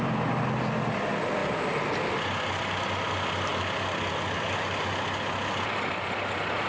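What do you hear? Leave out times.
Emergency vehicles idling, including a fire rescue truck: a loud, steady engine hum under a constant noisy wash.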